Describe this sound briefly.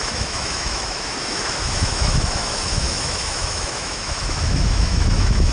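Wind rumbling on the microphone in gusts, over the steady rush and splash of water past the hulls of a small sailing catamaran under way.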